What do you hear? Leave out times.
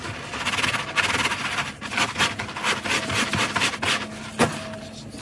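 A soapy mesh cloth scrubbed hard back and forth over a fabric fencing-mask strap lying flat on a countertop, in repeated rubbing strokes.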